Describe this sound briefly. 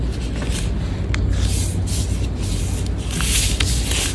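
A sheet of copy paper being handled and folded by hand.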